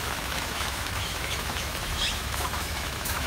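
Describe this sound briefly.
Light rain falling, with scattered drops pattering as faint ticks over a low steady rumble.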